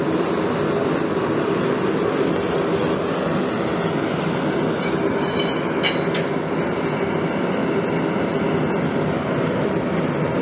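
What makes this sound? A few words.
forge burner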